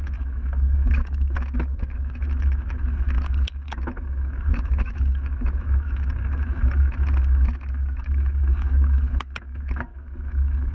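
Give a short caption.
Mountain bike rolling fast over a dirt forest trail, heard from a handlebar-mounted camera: a steady heavy wind rumble on the microphone with tyre noise over the dirt, and a few sharp knocks from bumps.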